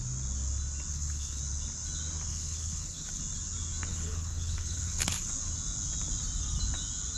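Steady high-pitched insect chorus over a low hum that fades out about four and a half seconds in, with one sharp click near the middle.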